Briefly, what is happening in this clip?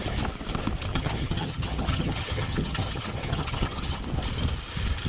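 Commencal Clash enduro mountain bike descending a wet, rocky, flooded trail at speed: heavy wind rumble on the camera microphone, with the tyres splashing through running water and the bike rattling over stones.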